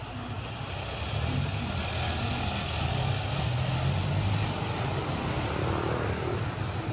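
Street traffic, with motor scooters and cars passing and their engines getting louder about a second in.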